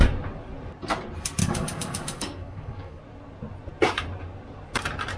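Kitchen handling sounds during breakfast preparation: a knock, then a quick even run of about nine sharp clicks a second, and a few more clicks and a knock near the end, over a steady low hum.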